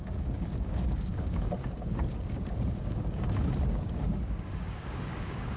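Vehicle driving down a rough dirt road, heard from inside the cab: a low rumble with many rattles and knocks. About two-thirds of the way in it settles to a steadier, quieter rumble.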